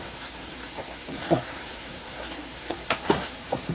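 Hobby knife cutting into a thin plastic soda bottle: faint, scattered clicks and crackles of the plastic, with a few sharper ticks about one and a half seconds in and again after three seconds.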